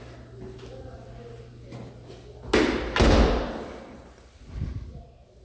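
Closet door being pushed shut, landing with one solid thump about three seconds in, followed by a smaller knock a little later.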